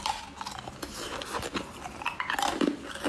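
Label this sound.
ice chewing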